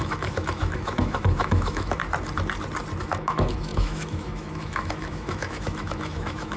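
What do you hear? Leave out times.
Plastic spoon stirring and scraping a thick shampoo-and-baking-soda slime in a plastic food container: a quick, uneven run of small clicks, scrapes and squelches, with a few louder knocks of the spoon against the container.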